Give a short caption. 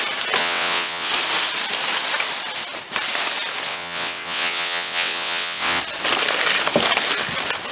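Continuous rustling and crinkling of plastic and paper trash being handled and rummaged through, rising and falling, with scattered crackles and small knocks.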